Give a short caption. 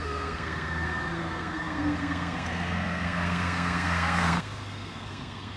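Siemens VAL 208 rubber-tyred metro train running past on the depot track, its electric traction drive whining in several tones that slide down in pitch.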